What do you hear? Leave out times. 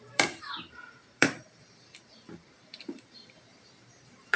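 Metal ladle clinking against the side of a metal cooking pot while stirring vegetable soup.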